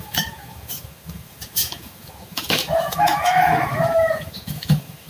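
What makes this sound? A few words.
rooster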